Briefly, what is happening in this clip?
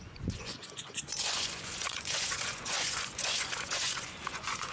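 A person eating cooked river snails by hand from a glass bowl: many small clicks of shells against the glass and each other.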